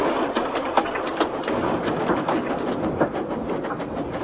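A model Thomas the Tank Engine locomotive and its wagons running on model railway track: the motor whirs and the wheels click over the rail joints. It grows fainter as the train runs away round the curve.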